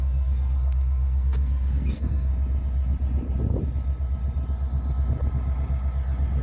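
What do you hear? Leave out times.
Freight train rolling past: a steady low rumble from the diesel locomotives pulling away.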